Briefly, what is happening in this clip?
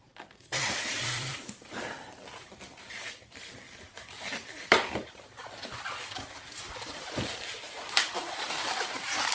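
Latex 260 twisting balloon being stretched and twisted by hand: irregular squeaks and rubbing of rubber on rubber.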